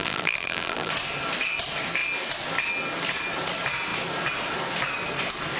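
1-ton forging hammer striking a red-hot steel ring on a mandrel, about two blows a second, each blow leaving a short metallic ring. A steady low hum from the machine runs underneath.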